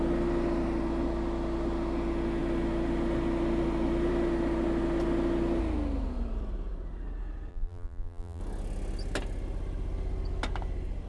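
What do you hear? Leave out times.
John Deere X739 garden tractor running with its mower deck engaged, a steady whine over the engine.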